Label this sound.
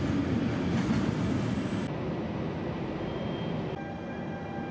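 train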